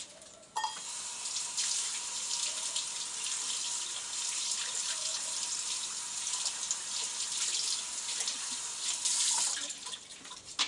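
Kitchen tap running full onto matzo sheets held under the stream to wet them: a steady rush of water with a faint steady whine under it. It starts about half a second in and is shut off about nine and a half seconds in.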